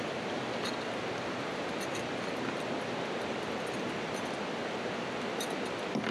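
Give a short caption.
Camp cookware and utensils being handled: scattered metallic clinks and rattles.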